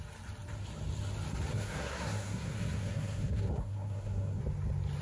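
Wind on the microphone and choppy waves washing up the sand, over a steady low motor hum, with a louder knock about three and a half seconds in.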